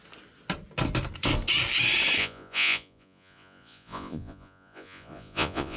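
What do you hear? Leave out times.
Hand tools and metal parts handled while the blower motor mount bolts of an air handler are loosened.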